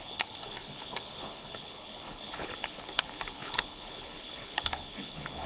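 Steady chorus of crickets and other insects, with repeated short high chirps over a continuous high buzz, broken by scattered sharp clicks.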